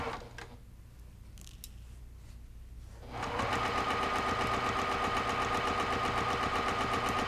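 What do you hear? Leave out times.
Electric sewing machine stitching a straight seam through quilting fabric and batting. It runs steadily in three stretches with short pauses between them. In the last stretch it speeds up, rising in pitch and getting louder.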